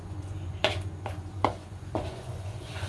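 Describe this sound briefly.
Wooden spatula scraping and tapping against a wok as it stirs a thin oyster-sauce gravy with onions and dried chillies.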